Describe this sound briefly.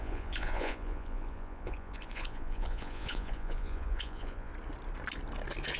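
Close-miked eating sounds: a man chewing and biting boiled pork ribs, with many short wet mouth clicks throughout.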